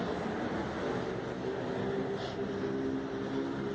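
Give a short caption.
Street traffic: city bus and car engines idling and creeping in a jam close by, a steady rumble.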